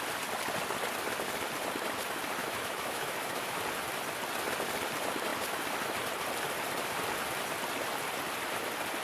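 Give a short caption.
Floodwater rushing steadily, a constant even rush of water with no breaks.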